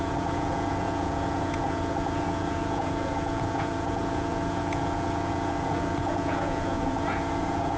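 Steady electrical hum of room tone, with a few faint clicks.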